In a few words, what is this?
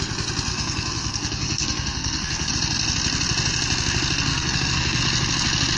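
power tiller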